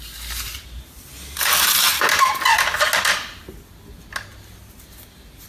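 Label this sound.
scrap metal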